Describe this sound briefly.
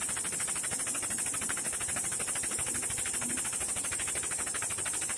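Homemade 50-ton hydraulic press running steadily under load, with an even mechanical noise, as it forces a rust-seized packer wheel down its shaft.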